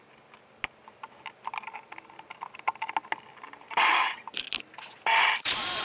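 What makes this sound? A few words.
jigsaw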